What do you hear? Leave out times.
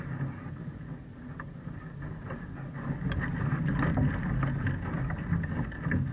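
Small waves lapping and slapping against a floating platform at the waterline, in uneven sloshes with several louder slaps.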